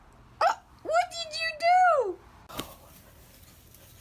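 A baby's high-pitched squeals: a short yelp, then a longer held squeal that falls away at the end. A brief knock follows.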